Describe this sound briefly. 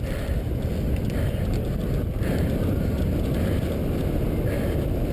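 A cyclocross bike rolling fast over dirt, leaves and grass: low tyre rumble and wind buffeting on the microphone, with scattered rattles and clicks from the bike over bumps.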